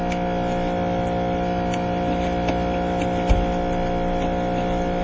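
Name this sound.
machine hum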